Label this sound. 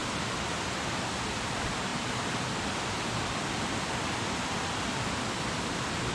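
waterfall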